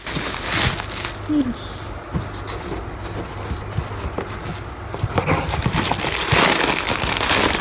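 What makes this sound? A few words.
bubble wrap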